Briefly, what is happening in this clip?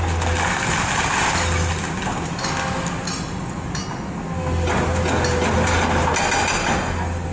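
Excavator's diesel engine running steadily under repeated bursts of crashing and clattering as its arm breaks into a concrete building and debris falls.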